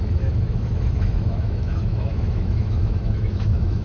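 Airbus A330-300 on its landing rollout, heard from inside the cabin: a loud, steady low rumble of the jet and its wheels running along the runway.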